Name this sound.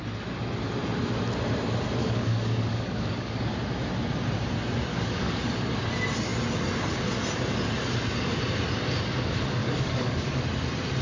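freight train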